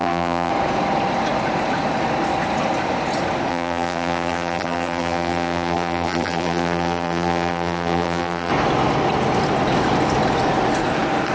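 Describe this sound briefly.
Aquarium filter running: water trickles and pours steadily back into the tank over a faint steady hum.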